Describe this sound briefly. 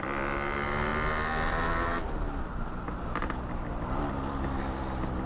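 Yamaha RX100's two-stroke single-cylinder engine running on the road, heard from the rider's seat over a steady low rumble.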